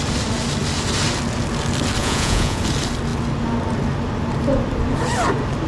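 Red insulated nylon delivery bag being handled and opened: fabric rustling for the first few seconds, then a short zip-like rasp a little after five seconds in. A steady low hum runs underneath.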